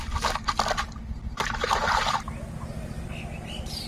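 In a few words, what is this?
water splashing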